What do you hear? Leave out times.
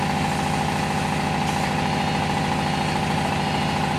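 Small diesel engine of a hydraulic block machine's power unit running steadily.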